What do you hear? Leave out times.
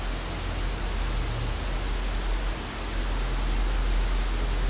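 Steady hiss of TV static over a deep low rumble.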